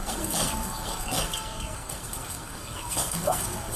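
Muscovy ducklings peeping faintly: a scatter of short, high, falling peeps, with a few soft clicks.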